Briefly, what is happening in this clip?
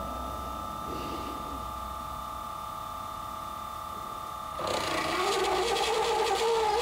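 The small electric water pump of a ThirdReality smart watering kit running.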